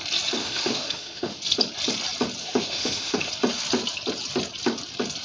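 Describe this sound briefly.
Battered banana fritters frying in hot oil in a pan.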